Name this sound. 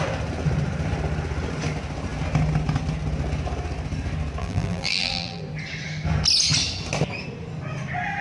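lovebird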